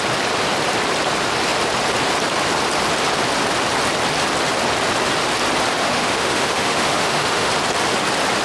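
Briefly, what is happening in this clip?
Steady rain falling, an even hiss with no single drops or knocks standing out.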